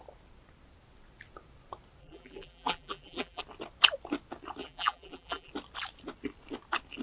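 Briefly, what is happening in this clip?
Close-miked mouth chewing boiled snail meat: rapid clicks and smacks of biting and chewing.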